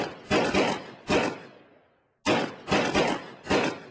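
A rapid series of gunshots: nine sharp, loud shots in two volleys, four and then five, each with a short echoing tail.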